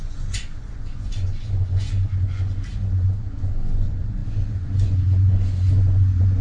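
A steady low rumble, growing louder in the last few seconds, under scattered light clicks and taps of hand work on a bicycle's front wheel.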